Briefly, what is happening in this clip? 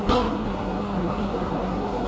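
Irisbus Cristalis ETB12 trolleybus standing with its electrical equipment giving a steady hum and whine, broken by a few short clicks and knocks.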